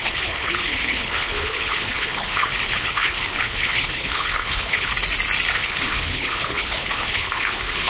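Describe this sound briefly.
Several jets of a ground-level plaza fountain rising and splashing back down onto wet paving, a steady rush of falling water.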